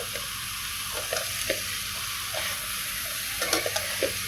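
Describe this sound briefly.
Bean sprouts, fried tofu and oyster mushrooms sizzling in a hot wok as they are stir-fried, with a steady hiss and the irregular clicks and scrapes of a metal spatula and chopsticks against the pan.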